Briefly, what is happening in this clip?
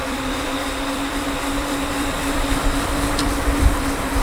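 Electric bike motor humming at one steady pitch while cruising, over a low rumble of wind and tyres on tarmac.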